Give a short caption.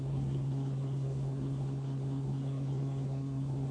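Helicopter in flight heard from inside the cabin.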